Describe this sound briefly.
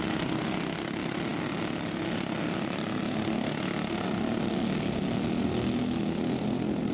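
Engines of several dirt racing karts running at speed in a pack, growing louder and softer as the karts come past and move away.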